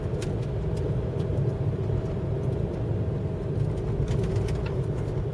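Steady engine and tyre drone heard from inside the cab of an Arctic Trucks 4x4 driving on an unpaved gravel track, with a constant faint whine and scattered short ticks against the body.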